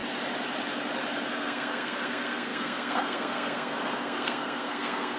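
A steady droning hum over a hiss, like a motor or distant traffic, with two faint clicks about two and a half and four seconds in.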